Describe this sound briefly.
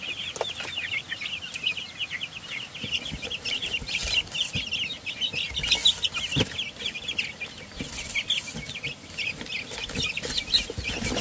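Young chickens peeping continuously in a dense chorus of short, high chirps.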